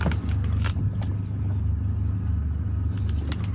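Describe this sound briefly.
A boat's engine idling with a steady low rumble, with scattered light clicks and taps over it.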